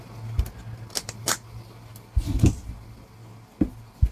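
Scattered small plastic clicks and knocks of 1/24-scale RC crawler wheels being handled and pushed onto the axle hubs, with a short cluster of louder knocks about two and a half seconds in. A faint low hum sits underneath.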